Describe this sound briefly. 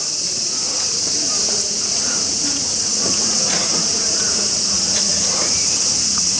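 A dense chorus of summer insects: a steady, high-pitched buzz, with faint scattered clicks beneath it.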